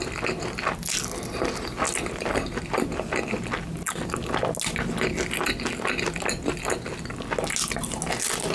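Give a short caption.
Close-miked chewing and crunching of a crisp hash brown topped with mashed avocado, with many sharp crackles and wet mouth sounds throughout.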